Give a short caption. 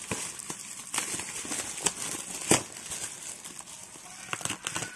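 Scissors cutting into a taped, plastic-wrapped parcel.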